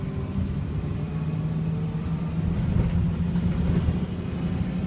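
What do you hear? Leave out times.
Dennis Dart SLF bus's diesel engine and Allison automatic gearbox, heard from inside the saloon.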